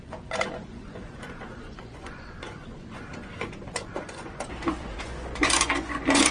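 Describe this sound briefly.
Metal clicking and tapping from a small socket driver tightening the nuts on a switch panel.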